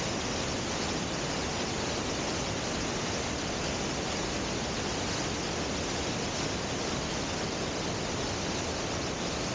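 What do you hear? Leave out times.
Mountain creek rushing in white water over boulders and small cascades: a steady, unbroken water noise.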